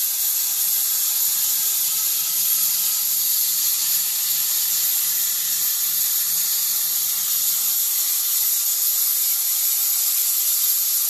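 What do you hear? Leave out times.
CNC plasma cutting torch (200 A plasma source) hissing steadily as its arc cuts sheet metal.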